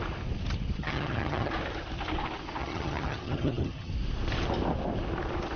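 Mountain bike riding fast down a dirt jump trail: wind rushing over the action camera's microphone, with tyres on dirt and frequent short knocks as the bike rattles over bumps.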